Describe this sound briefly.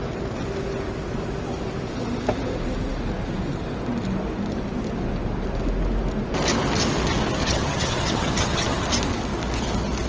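Takoyaki batter and fillings sizzling on a hot takoyaki griddle, over a steady background of street traffic.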